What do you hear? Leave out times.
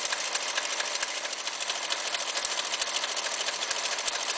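Restored Toyota model 5001 electric sewing machine running steadily at speed, its needle stitching rows of decorative stitches through a fabric test piece, with a fast, even mechanical chatter.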